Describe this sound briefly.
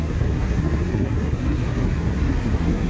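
Steady wind rumble on the microphone and road noise from a Honda scooter being ridden at a steady speed, its small engine running underneath.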